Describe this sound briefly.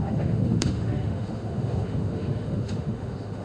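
A low, steady rumble of wind on the microphone at a baseball field, with faint distant voices.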